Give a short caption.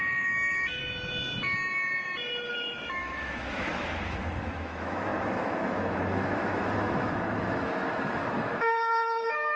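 German fire service two-tone horns sounding in stepped alternating tones, with engine and road noise between the passes. After a cut, a fire engine's diesel runs as it pulls out of the station.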